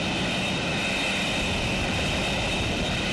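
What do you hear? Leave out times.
Boeing 747-8F freighter's four GE GEnx-2B turbofans running at taxi power: a loud, steady jet whine of several high tones over a low rumble.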